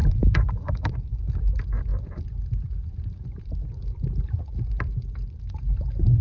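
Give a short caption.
Water heard through a submerged camera's microphone.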